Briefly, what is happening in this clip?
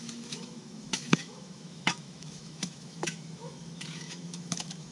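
Charred firewood logs clinking and knocking against each other as they are restacked on a burning campfire, over the fire's steady crackle.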